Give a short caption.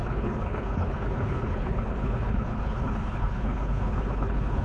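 Train running slowly along the track, heard from the front of the train: a steady low rumble with a constant motor hum.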